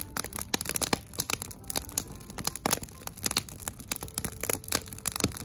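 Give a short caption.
Wood campfire in a metal fire pit crackling and popping, with many sharp irregular pops.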